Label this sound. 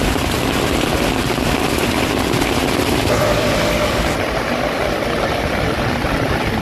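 rain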